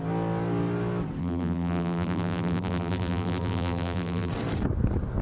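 Lexus performance car engine running hard at high revs, its pitch stepping up and down with gear changes. A rush of wind and tyre noise covers it in the middle, and the revs fall away near the end.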